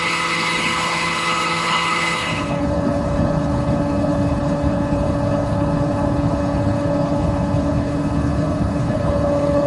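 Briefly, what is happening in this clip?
Jointer (surface planer) running as a wide beech board is fed over its cutter block, a steady machine hum with several tones.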